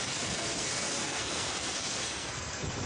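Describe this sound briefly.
Small sea waves breaking and washing up a sandy beach, with wind buffeting the microphone.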